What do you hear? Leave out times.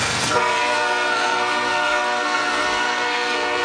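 CSX freight locomotive's Nathan K5HL five-chime air horn sounding a series of long blasts as the train approaches and passes.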